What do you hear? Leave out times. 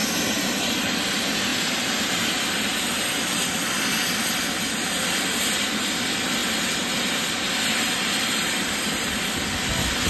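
Safety valves of the GWR Castle class steam locomotive 7029 Clun Castle blowing off, a loud steady hiss of escaping steam: the boiler is at full working pressure while the engine stands.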